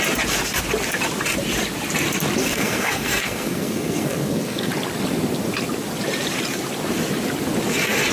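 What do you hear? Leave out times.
Choppy lake water lapping and splashing against the side of a small boat.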